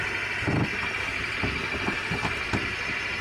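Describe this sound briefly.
Model train of covered hopper wagons running on the layout track: a steady hiss of wheels and motor.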